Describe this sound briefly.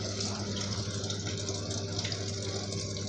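Samsung 7 kg top-load washing machine filling mid-wash: a stream of water splashes steadily into the drum onto sudsy clothes as they turn, over a steady low hum.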